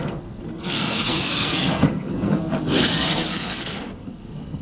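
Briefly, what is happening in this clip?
Steam locomotive exhausting as it moves off slowly.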